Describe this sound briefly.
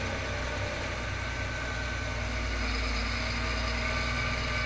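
John Deere tractor's diesel engine running steadily as the tractor drives, heard close from the hood.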